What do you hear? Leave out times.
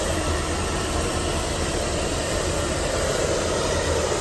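Handheld electric hair dryer blowing steadily, drying a wet plush toy.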